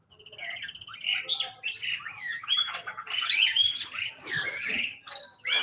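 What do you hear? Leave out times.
A mixed aviary flock of parakeets, lovebirds, cockatiels and other small cage birds chirping and squawking over one another, high and shrill.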